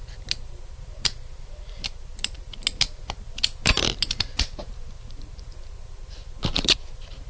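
Sharp metallic clicks and clatter of a brass Master Lock No. 140 padlock and its shackle being handled, loudest in a quick cluster about three and a half seconds in and again briefly about six and a half seconds in. A loud, steady low hum runs underneath.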